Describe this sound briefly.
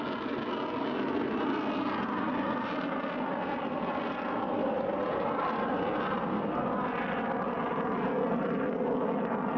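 Saab JAS 39 Gripen fighter's single Volvo RM12 turbofan in flight, a steady rushing jet noise whose tone slowly sweeps and wavers with a phasing quality as the jet moves through its display.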